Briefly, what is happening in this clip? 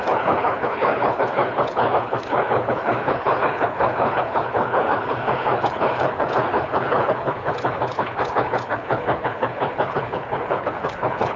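East Broad Top #16, a narrow-gauge Baldwin 2-8-2 steam locomotive, working along with rapid, rhythmic exhaust chuffs, hiss and the clatter of its coaches.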